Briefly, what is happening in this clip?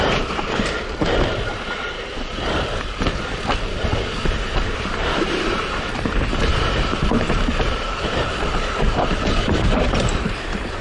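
Mountain bike riding down a loose, rough trail: a continuous rolling, rattling noise from the tyres and bike, with frequent irregular knocks as it hits bumps.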